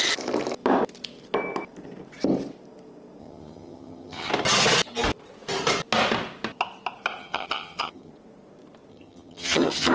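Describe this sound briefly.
Kitchen preparation sounds.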